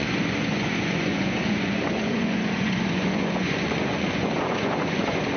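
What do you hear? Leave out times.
Waterfall water rushing steadily over a road, mixed with motorcycle engines running as bikes ride through the stream, and wind on the microphone.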